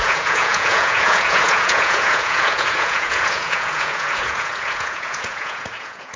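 Large audience applauding, steady dense clapping that fades out near the end. A low thump sounds just as the applause begins.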